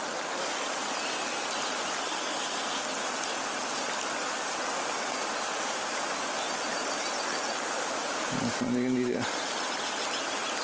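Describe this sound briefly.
Steady rushing of a fast-flowing river.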